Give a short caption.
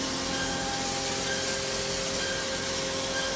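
Machinery of a biomass wood briquette production line running steadily: a loud, continuous mechanical hum with several steady tones.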